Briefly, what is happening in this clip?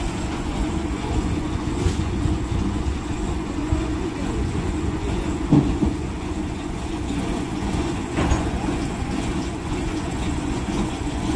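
Truck engines idling steadily.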